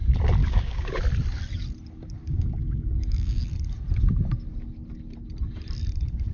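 Spinning reel being cranked to wind in line against a small, fighting bass, a mechanical winding with scattered sharp clicks.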